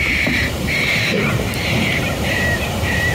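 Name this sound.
bird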